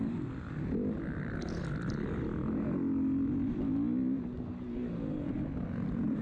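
Enduro dirt bike engine under riding load, its pitch rising and falling again and again with the throttle, over a low rumble.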